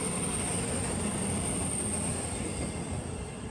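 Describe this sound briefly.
A train running past.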